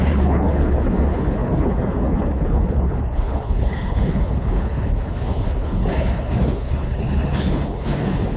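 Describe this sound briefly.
Subway track geometry work train moving slowly along the track, a steady low rumble with clicks of the wheels over rail joints.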